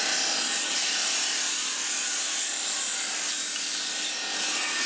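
Steel knife blade being ground against a spinning abrasive wheel: a steady, continuous grinding hiss.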